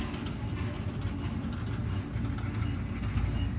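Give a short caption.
Double-stack container train's well cars rolling past at close range: a steady low rumble of steel wheels on the rail with some clicking over the rail joints.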